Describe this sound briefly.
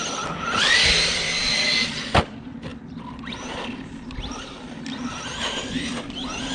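Arrma Big Rock V3 3S RC monster truck's brushless electric motor whining up and down as the throttle is worked.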